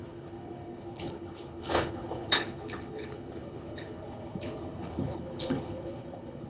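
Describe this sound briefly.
Close-up eating sounds: chewing and wet mouth smacks as a piece of chicken in curry is bitten and eaten by hand, with frequent sharp mouth clicks scattered irregularly throughout. A faint steady hum runs underneath.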